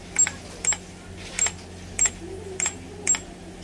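Buttons on an LED facial mask's control unit being pressed about seven times in a row, roughly every half second. Each press gives a sharp click with a short high beep as the unit steps through its light settings.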